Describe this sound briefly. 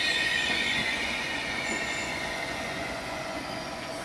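Wheels of a departing Intercity train hauled by a DB Class 101 electric locomotive squealing on the rails as it pulls out, over a steady rolling rumble.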